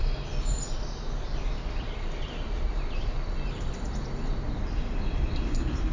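Forest ambience: a steady low rumble with a few faint, short high-pitched bird chirps.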